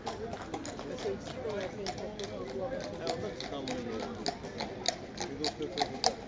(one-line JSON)
{"title": "Brugge, België - Crowd of tourists", "date": "2019-02-16 14:00:00", "description": "An impressive crowd of tourists and the departure of the countless boats that allow you to stroll along the canals of Bruges.", "latitude": "51.21", "longitude": "3.23", "altitude": "6", "timezone": "GMT+1"}